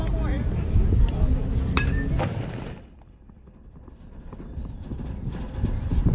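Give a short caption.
Unclear voices over a low rumble.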